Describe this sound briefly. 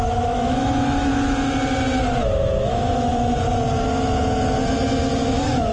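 Motors and 5-inch three-blade props of a freestyle FPV quadcopter (EMAX 2306 2400Kv motors), recorded on board over a steady rush of wind. They hold a steady whine whose pitch steps up and down with throttle.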